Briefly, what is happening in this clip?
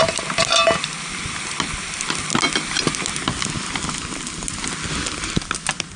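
Raindrops pattering irregularly on a tarp.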